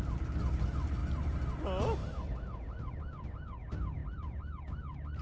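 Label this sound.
siren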